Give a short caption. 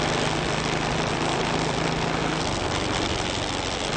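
Motorcycle engine running while riding at road speed, under steady wind rush on the microphone.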